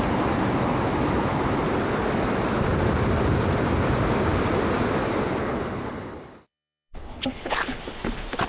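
River rapids rushing, a steady noise of fast water that fades out about six seconds in. After a moment of silence come a few short knocks and rustles.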